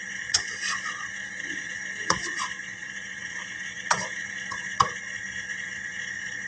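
Egg-coated bread frying in ghee in a nonstick pan, with a steady hiss of frying. A metal slotted spoon clinks against the pan and bread about five times.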